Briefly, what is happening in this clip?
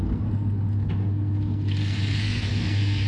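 Caterpillar excavator's diesel engine running with a steady drone, heard from inside the cab, while the hydraulics work the bucket through loose rock. Three bursts of hiss come and go over it.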